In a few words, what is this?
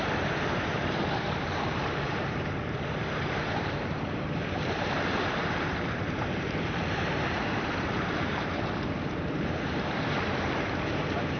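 wind noise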